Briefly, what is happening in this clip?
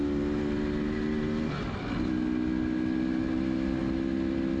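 Dirt bike engine under way.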